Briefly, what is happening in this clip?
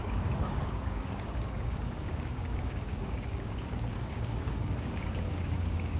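Small fountain jets bubbling and splashing steadily into a shallow pool.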